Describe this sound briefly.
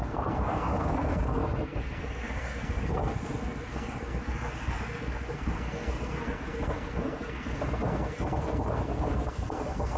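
Fishing boat under way in rough sea: a steady engine hum under loud, surging rush and splash of waves along the hull, with wind buffeting the microphone.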